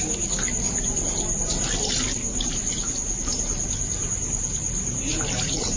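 Water sloshing, splashing and dripping as a peeled pineapple is rubbed and rinsed by hand in a metal bowl of water, with a sharper splash about five and a half seconds in. A steady high-pitched whine runs behind it.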